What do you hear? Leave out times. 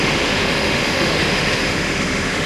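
Low hum of an idling bus engine.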